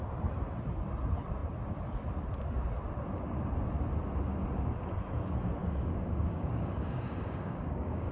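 Outdoor ambience: a steady low rumble of wind on the microphone and distant city traffic, with a thin, steady, high insect whine above it.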